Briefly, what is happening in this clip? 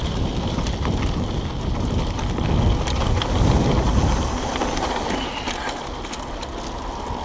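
Mountain bike riding fast down a bumpy dirt and rock trail: wind rushing over the microphone, tyres rolling over stones and the bike rattling with many small clicks and knocks.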